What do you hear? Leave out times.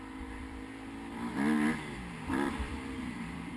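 Dirt bike engine running along a rough trail.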